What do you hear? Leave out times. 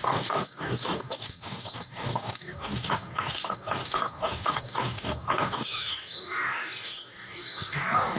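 Stone roller worked back and forth over a flat grinding stone (sil-batta), grinding chillies and garlic into a wet paste.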